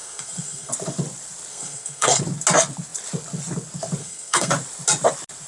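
Spatula stirring chicken pieces through a thick, wet masala in a frying pan: irregular scraping and squelching strokes, the strongest about two seconds in and again near five seconds.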